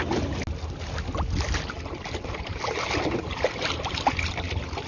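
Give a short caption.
Wind buffeting the microphone over water lapping and splashing against the hull of a small sailing dinghy under way.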